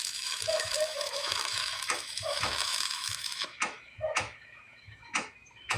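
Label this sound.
arc welding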